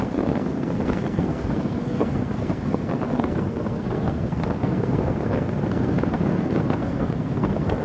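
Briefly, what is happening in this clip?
Snowmobile engine running at speed, its pitch slowly rising and falling with the throttle, with wind buffeting the microphone.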